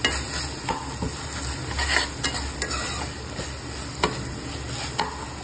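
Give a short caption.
Sliced onions, peanuts and green chillies frying in oil in a nonstick kadai, sizzling steadily while a perforated metal spatula stirs them, with frequent clicks and scrapes of the spatula against the pan.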